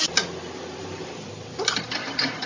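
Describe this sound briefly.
Angle grinder with a sanding drum running against the carved wooden rim of a vase, its high whine wavering as the pressure on the wood changes.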